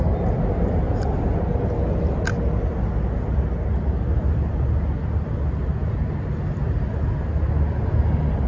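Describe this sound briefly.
Steady rumble of road traffic mixed with the rush of creek water over riffles, growing slightly louder, with a few faint clicks.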